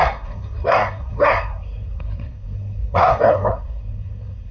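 A dog barking: four sharp barks about two-thirds of a second apart, then one more after a pause of nearly two seconds.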